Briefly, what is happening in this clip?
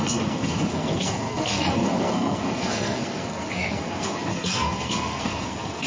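Freight train of rail tank wagons rolling past.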